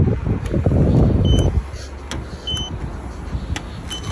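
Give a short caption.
Handling noise of a car door being worked.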